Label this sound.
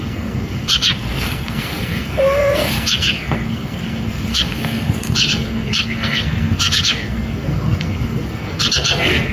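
cat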